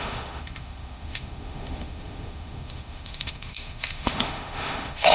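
Small metal clicks and light scraping of a pin-tumbler lock cylinder being taken apart, the plug slid out of its brass housing with a follower, with one sharp click near the end.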